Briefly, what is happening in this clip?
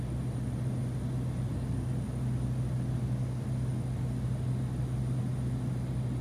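Cabin noise of a Cessna 208B Grand Caravan EX in flight: its single turboprop engine and propeller make a loud, steady low drone over a rush of air.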